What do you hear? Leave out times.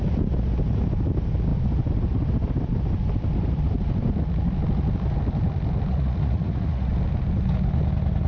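Harley-Davidson V-twin motorcycle engine running steadily while riding at cruising speed, with wind rushing past the microphone.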